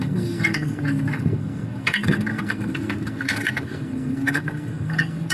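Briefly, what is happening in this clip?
Metal clinks and scrapes from tools working a torsion bar unloading tool under a truck, in short irregular groups, over a low wavering hum.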